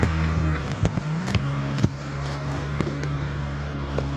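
An engine runs at a steady speed and shifts pitch about one and a half seconds in, over a constant hiss of water. Scattered clicks and knocks sound over it, the sharpest about two seconds in.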